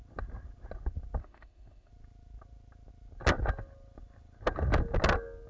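Clicks and knocks from a Nerf blaster being handled with a camera mounted on it. Two loud, harsh bursts come about three and a half and five seconds in.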